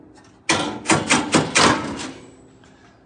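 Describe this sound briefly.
Hand ratchet wrench clicking in repeated quick bursts with short pauses, as the bolts holding a truck's transmission crossmember are run down.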